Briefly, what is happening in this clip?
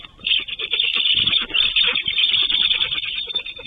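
Young black storks at the nest giving hoarse, rasping calls as another stork arrives and lands beside them.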